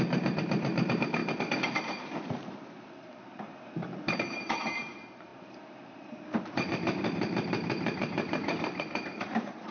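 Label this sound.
hydraulic breaker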